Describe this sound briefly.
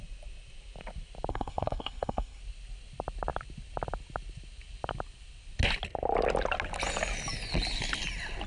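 Speargun fired underwater at a wahoo.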